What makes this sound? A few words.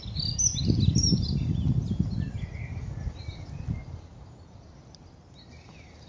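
dog chewing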